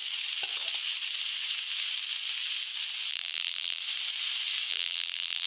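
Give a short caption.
Chopped purslane (gangavayala) leaves sizzling in hot oil with fried onions and green chillies in a kadai as they are added and stirred, a steady hiss that grows louder. A few light spatula scrapes against the pan are heard.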